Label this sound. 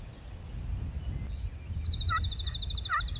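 turkey call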